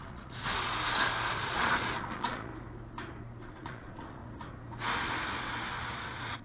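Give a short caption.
A few clicks.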